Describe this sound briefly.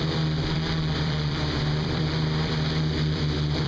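DJI F450 quadcopter's four electric motors and propellers running, heard from the camera on board: a loud, steady buzzing hum whose pitch slides up and down a few times as the motors change speed.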